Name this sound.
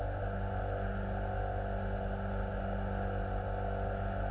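aircraft engine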